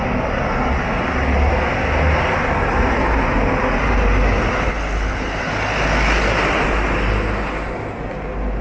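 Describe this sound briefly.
Street traffic noise with a low rumble. One vehicle passes close.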